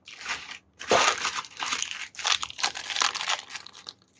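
Plastic and foil toy packaging crinkling as it is handled, in a run of irregular crackles from about a second in until shortly before the end.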